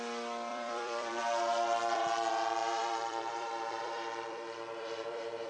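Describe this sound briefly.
Twin internal-combustion engines of a large RC scale OV-10 Bronco in flight, running steadily as the model makes passes.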